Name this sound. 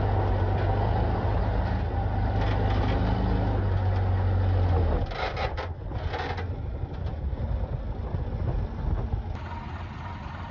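diesel engine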